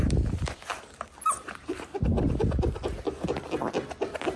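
Dalmatian puppies scuffling and playing, with many small clicks and knocks and a few dull low thumps. There is one brief high squeak about a second in.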